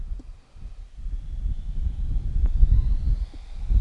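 Wind buffeting the microphone with a gusty low rumble that builds toward the end. Behind it is the faint, thin high whine of a 50 mm electric ducted-fan model jet on 4S power, rising slowly in pitch as it approaches.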